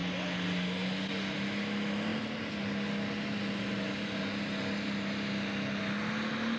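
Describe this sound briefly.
A Pro Stock pulling tractor's diesel engine running flat out under load.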